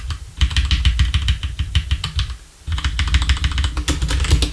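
Typing on a computer keyboard: rapid keystrokes in two quick runs with a short pause about halfway through.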